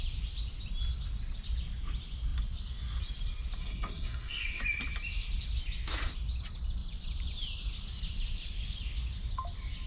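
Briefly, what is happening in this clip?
Woodland birdsong: several small birds chirping and singing in short phrases, over a steady low rumble, with a few sharp clicks now and then.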